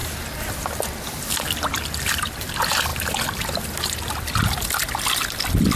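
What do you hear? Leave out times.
Hands groping through shallow muddy water: irregular small splashes, sloshes and trickles of dripping water.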